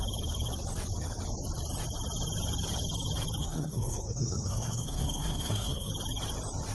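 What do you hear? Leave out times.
Crickets chirping at night.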